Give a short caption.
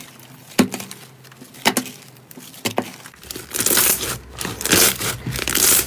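Blue fluffy bubble slime being stretched and squeezed by hand, giving sticky pops and crackles as air pockets burst and the slime tears.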